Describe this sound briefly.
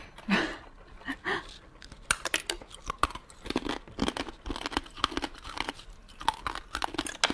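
Close-up crunching and chewing of shards of a brittle blue candy dome, with many sharp cracks one after another.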